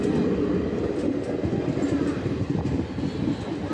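Train running along the track, heard from on board: a steady, loud rumble of wheels and carriage with a few faint clicks.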